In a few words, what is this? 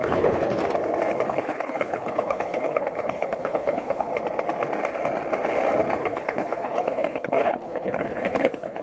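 skateboard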